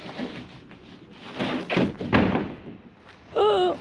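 A sheet of OSB roof sheathing being lifted and slid up onto the roof edge: scraping and knocks of wood on wood, with one sharp knock about two and a half seconds in. A short wavering vocal sound follows near the end.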